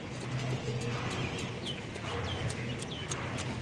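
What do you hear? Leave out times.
A large knife scraping scales off a fish against a wooden chopping block: a run of short, sharp scraping clicks, over a steady low background noise.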